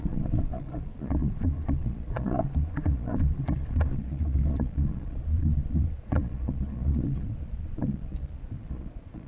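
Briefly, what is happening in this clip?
Water slapping against a plastic kayak hull, over a steady low rumble of wind on the microphone. Irregular knocks and clicks run through it.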